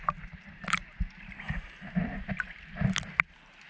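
Seawater sloshing and gurgling around a camera held at the surface, half in and half out of the water, with irregular splashes and sharp little clicks.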